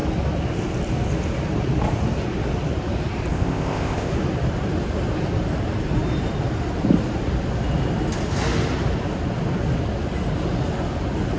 Soundscapes > Indoors
Recorded on September 2nd, 2025, in the Mujo Cafe, Duderstadt Center, on the University of Michigan's North Campus. Recorded on an iPhone 13 mini. Escalators, engineers, workers, walkers, conversationists, yet strangely quiet. Rather disproportionate to the amount of people present in the soundscape.